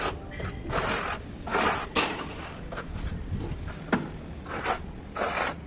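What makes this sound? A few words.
trowel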